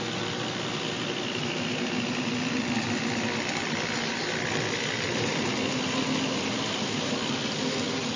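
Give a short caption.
N scale model train running along shelf-layout track: a steady hum of the small motor with rolling wheel noise.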